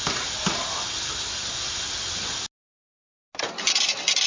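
Steady hiss of compressed air at a tire changer, with a few knocks as a tire is worked onto a wheel, cutting off abruptly a little over halfway through. After a short silence, a cash register's rapid clatter starts near the end.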